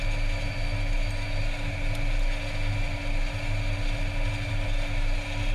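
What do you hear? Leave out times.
Air Tractor 402B's Pratt & Whitney PT6A turboprop idling on the ground, heard from inside the cockpit: a steady whine of several held tones over a low rumble.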